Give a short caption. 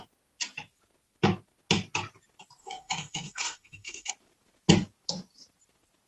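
Wire whisk clicking and tapping against the sides of a plastic container as it breaks up whole tomatoes into a sauce.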